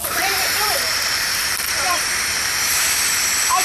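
A long drag on a pod vape: a steady, soft airy hiss of air drawn through the device, lasting about three and a half seconds.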